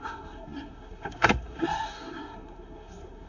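Ram ProMaster van's engine idling, heard from inside the cab, with one sharp knock about a second in.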